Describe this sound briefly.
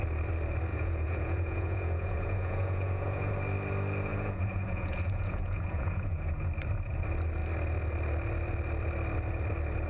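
Florida Spec Modified (slingshot) race car engine running hard, heard from inside the cockpit.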